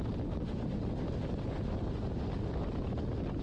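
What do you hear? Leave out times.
Wind rushing over the microphone, with the steady rumble of a moving passenger train, recorded at an open coach door.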